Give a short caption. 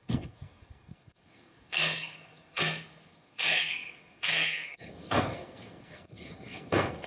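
An axe chopping firewood.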